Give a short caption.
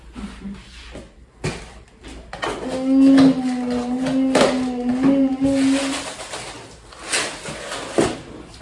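A metal spoon stirring, scraping and clinking in a plastic mixing bowl, with scattered light taps.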